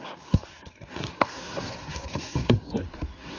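Handling noise from a phone being shifted in the hand while a very large hardcover book is taken hold of: rubbing and rustling with a few sharp knocks, about half a second, a second and a half and nearly three seconds in.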